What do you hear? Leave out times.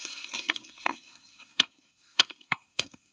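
Fish-poison plant stems being beaten to crush out their sap: about a dozen sharp, uneven knocks, often two close together.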